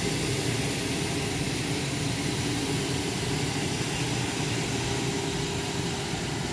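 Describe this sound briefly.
JR Freight EF510 electric locomotive moving slowly past at close range, giving off a loud, steady mechanical whirring hum.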